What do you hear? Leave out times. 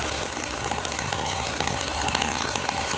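Miniature four-stroke water-cooled gasoline model engine running steadily at a fast idle, a rapid even firing rhythm with light mechanical clatter.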